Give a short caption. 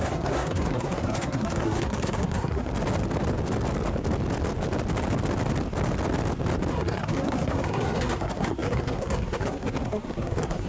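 Steady wind rush over the microphone of a Suzuki V-Strom motorcycle riding at road speed, with the motorcycle's running noise underneath.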